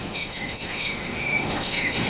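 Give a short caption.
Red-naped tamarins (Geoffroy's tamarins) calling: a rapid stream of high-pitched chirps, each sweeping steeply down in pitch and often overlapping, with a few short level whistles mixed in.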